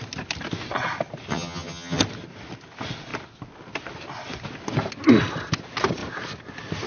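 Shifter cables being pushed and worked through the firewall grommet by hand: irregular knocks, clicks and rustling of cable, rubber and plastic trim in the footwell, with a short strained grunt about halfway through.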